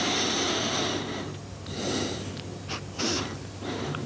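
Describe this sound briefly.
A person breathing quietly: four soft breaths in and out.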